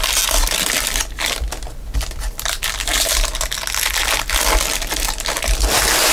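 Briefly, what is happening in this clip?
The crinkly plastic wrapper of a 2016 Bowman Chrome baseball card pack is crinkled and torn open.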